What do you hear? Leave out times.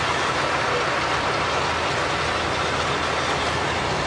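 Tanks and tracked armoured vehicles driving in a column: a loud, steady noise of engines and tracks, heard from aboard one of the moving vehicles.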